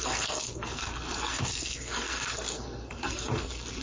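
A bare hand kneading and squeezing a wet chicken kabab mixture in a plastic bowl: soft squishing, with two sharp clicks about two seconds apart.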